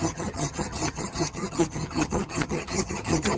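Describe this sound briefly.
Folding pruning saw cutting through a dead branch in rapid, even back-and-forth strokes.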